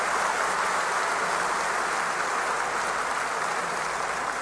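Large audience applauding, a dense steady clapping that tapers off slightly near the end.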